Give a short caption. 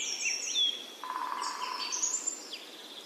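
Birds chirping and singing in a dense chorus of rapid, repeated high notes.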